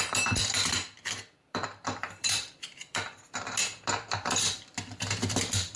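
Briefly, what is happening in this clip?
Thin metal separator discs of a Motor Sich 100 cream separator's drum clinking against one another as they are taken from a stack and fitted one by one onto the drum's cone.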